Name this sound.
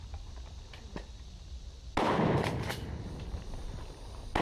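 shotgun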